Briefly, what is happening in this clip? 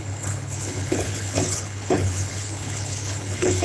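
Perforated steel ladle scraping and clinking against a stainless-steel kadai as vegetables are stirred.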